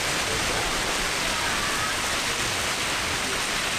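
Castle Geyser erupting: a steady rushing noise of hot water and steam jetting from its cone.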